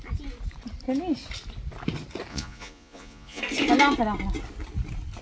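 Two short vocal calls: a brief one about a second in, and a longer one with falling pitch around three and a half seconds in, over a low rumble.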